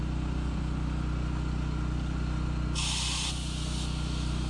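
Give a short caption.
An engine idling steadily.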